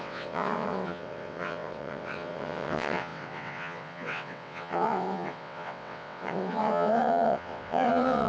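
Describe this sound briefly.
Small terrier barking at a swimming snake.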